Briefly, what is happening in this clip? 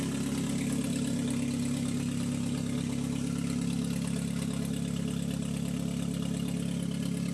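1990 Geo Prizm's 1.6-litre four-cylinder engine idling steadily.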